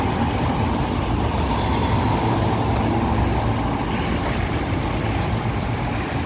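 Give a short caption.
Breezy storm-outflow wind rushing steadily through trees, with a low rumble of wind on the microphone and faint ticks of rain.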